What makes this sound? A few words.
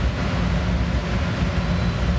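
glass shards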